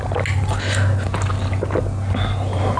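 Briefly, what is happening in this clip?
Close-miked mouth sounds of a person eating and drinking: soft wet smacks and small clicks, scattered and irregular, over a steady low hum.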